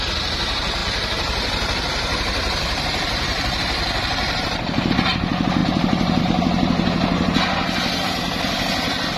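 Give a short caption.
Homemade engine-driven circular saw bench ripping an old mahogany log, the spinning blade giving a steady high whine over the running machine.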